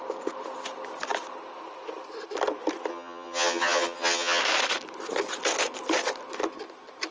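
Plastic bags of frozen meat crinkling and rustling as they are handled in a freezer drawer, with light clicks and knocks. The rustling is busiest about three and a half to four and a half seconds in.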